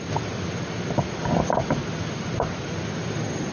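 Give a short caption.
About seven sharp knocks of something hard being struck, at uneven intervals.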